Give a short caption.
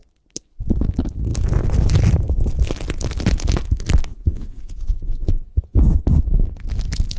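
Clear plastic cling wrap being crumpled and squeezed by hand right up against the microphones. It makes an irregular stream of crinkly crackles over a deep, muffled rumble, starting after a brief pause.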